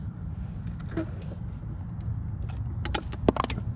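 Electric mobility scooter driving with a low, steady rumble, with a few sharp clicks and knocks near the end.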